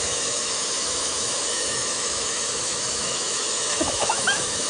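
Handheld pet hair dryer running, blowing a steady hiss of air.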